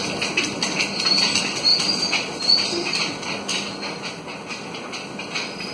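A few faint, short, high bird chirps over quiet room tone.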